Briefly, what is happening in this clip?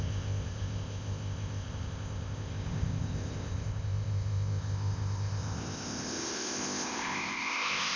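Compound-turbocharged Honda S2000 four-cylinder engine on a chassis dyno, making a wide-open-throttle pull.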